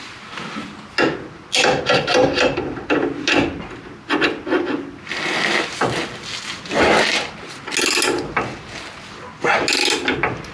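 A ball joint press being fitted to the lower ball joint of a 1966 Chevy C10 and its screw turned by hand with a ratchet: irregular metal clinks, scrapes and short runs of ratchet clicks, coming in clusters.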